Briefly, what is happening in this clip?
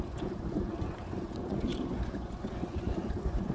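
Wind buffeting the microphone of a camera carried along at walking or riding pace: a steady, low, uneven rumble with a few faint ticks.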